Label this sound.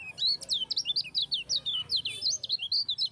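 songbird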